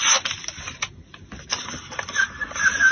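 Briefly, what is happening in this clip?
Hand-handling sounds: a picture frame, bubble wrap and a roll of gummed brown paper tape being moved about, giving short rustles and scrapes.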